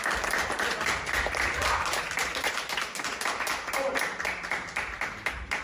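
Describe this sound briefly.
Spectators applauding in a large wooden hall.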